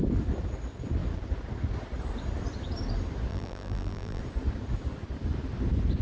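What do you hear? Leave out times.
Wind buffeting the microphone in an uneven low rumble, with birds chirping faintly a few times.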